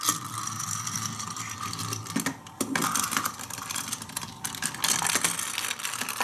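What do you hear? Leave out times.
Die-cast toy cars rolling and clattering over hard plastic playset ramps and track, with irregular clicks and rattles of plastic parts being handled.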